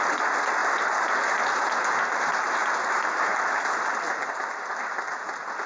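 Audience applauding, many hands clapping at once, loudest at first and slowly fading.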